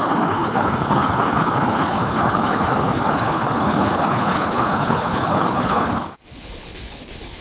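Swollen, muddy river in flood rushing past: a loud, steady rush of water that cuts off suddenly about six seconds in, leaving a fainter hiss.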